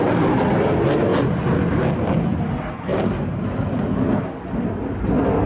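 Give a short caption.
HAL Tejas fighter's jet engine heard from the ground as the aircraft flies display manoeuvres: a continuous rushing jet roar that swells and fades in loudness.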